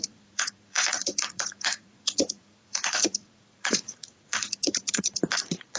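Typing on a computer keyboard: quick runs of keystrokes broken by short pauses, as a sentence is typed out.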